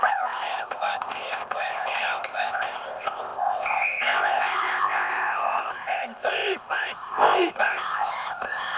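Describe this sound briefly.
Many voices shouting and calling out at once, overlapping throughout, from the people on the sideline of an amateur American football game.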